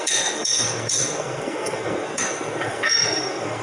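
Steel spoon knocking against a glass mixing bowl while boiled bottle gourd is spooned in. A quick run of clinks comes in the first second, then two more later, the last the loudest with a short high ring.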